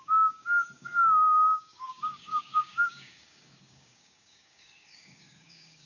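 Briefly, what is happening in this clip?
A person whistling a short tune in two phrases of clear notes.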